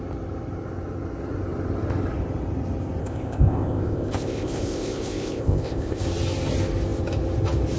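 Damp tissue rubbing and wiping around the inside of an excavator's air filter housing, in irregular strokes that start about three and a half seconds in, cleaning out dust. A steady low hum runs underneath.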